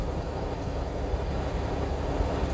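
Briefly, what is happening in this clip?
Steady low rumble of engine and road noise inside a moving truck cab.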